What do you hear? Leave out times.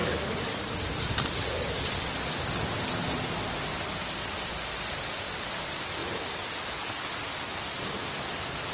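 Steady rushing noise of traffic on the Interstate 10 freeway bridge overhead.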